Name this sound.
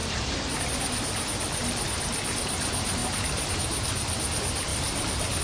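ambient noise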